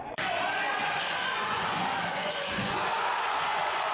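Basketball game in a gym: a ball bouncing on the court amid voices, then a sudden jump about half a second in to a loud, steady crowd din with faint high squeaks.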